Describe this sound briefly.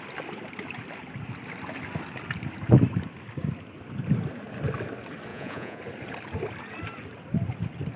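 Sea water washing and splashing among rocks on a rocky shore.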